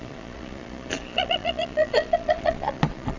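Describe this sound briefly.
A person's voice making a quick run of short, high 'ha'-like sounds, a knock.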